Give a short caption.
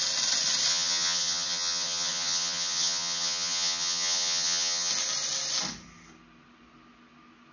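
MIG/MAG welding arc of an OTC Daihen CPTX-i 300C set to 280 amps with 1.0 mm steel wire, laying a fillet weld on a steel T-joint.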